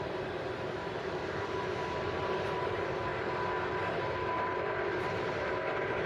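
Boeing 777 jet engines at takeoff power, a loud steady rushing noise with a whine, growing gradually louder as the airliner rolls down the runway toward the listener.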